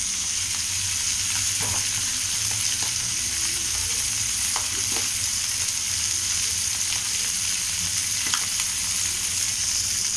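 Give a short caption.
Fish frying in shallow oil in an aluminium kadai: a steady high sizzle, broken a few times by short sharp clicks.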